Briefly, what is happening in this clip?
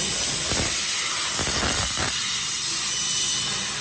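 Fiber laser tube-cutting machine cutting steel box tubing: a loud, steady hiss from the assist-gas jet and the burning cut, with a few short knocks.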